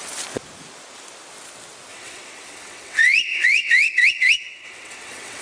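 A man whistling five short, rising notes in quick succession, a hunter's whistle call to bring a hound back in. A single sharp click comes about a second before.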